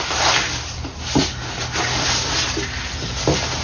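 Nylon backpack rustling and crinkling as a rolled towel is stuffed into it, with a few soft knocks, over a steady low hum.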